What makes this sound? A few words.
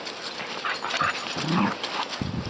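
dog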